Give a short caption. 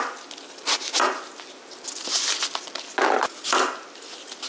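Chef's knife chopping broccoli, Korean zucchini and carrot on a wooden cutting board, each cut ending in a sharp knock of the blade on the wood.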